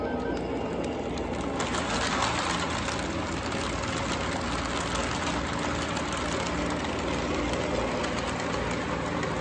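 O gauge model train running on three-rail track: a steady motor hum with the rolling rattle of wheels on the rails, growing louder about two seconds in as the cars pass close by.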